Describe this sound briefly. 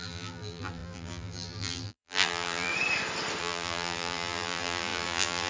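Charcoal being lit in a metal barbecue grill after the fire died out: a steady rushing hiss with a few sharp crackles.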